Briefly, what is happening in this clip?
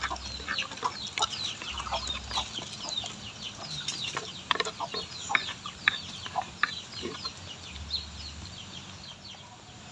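Spoons clinking and scraping on clay plates, with small eating noises, as two people eat. Chickens cluck in the background.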